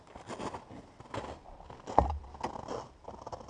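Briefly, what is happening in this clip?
Irregular crunching footsteps on a snowy dirt trail.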